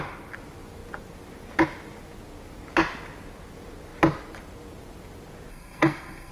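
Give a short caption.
An axe chopping into the side of a log as it is hewn into a beam.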